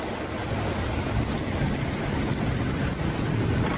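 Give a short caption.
Heavy rain pouring steadily, with low thunder rumbling now and then.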